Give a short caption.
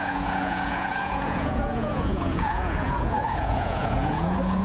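Drift cars sliding through the course: engines revving up and down again and again in quick bursts over a continuous, wavering tyre squeal.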